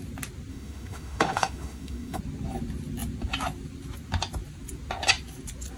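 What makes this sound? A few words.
slime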